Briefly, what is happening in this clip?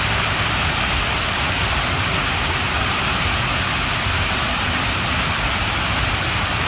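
Water cascading down the tiers of a large outdoor fountain: a steady rush of falling, splashing water, with a low rumble underneath.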